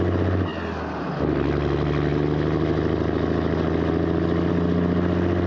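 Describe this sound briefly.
Kenworth Texas bed truck's diesel engine pulling away through the gears. Its pitch climbs in each gear and drops at each of about five shifts.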